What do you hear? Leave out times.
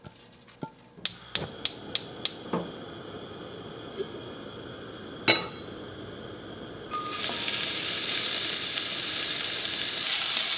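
Cooking sounds.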